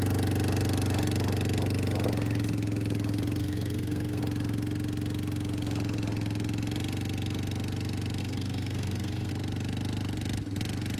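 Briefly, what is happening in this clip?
Yamaha Timberwolf ATV's single-cylinder four-stroke engine running steadily under load while towing an SUV on a strap.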